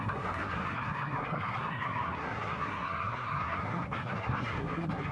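Motorcycle engine running steadily while cruising on a paved road, mixed with wind and road noise.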